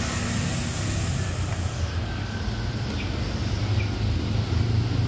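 Steady low rumble with an even hiss behind it, and a couple of faint ticks from plastic toy figures being handled about two and a half seconds in.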